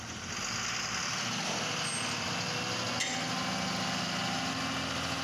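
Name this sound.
dump truck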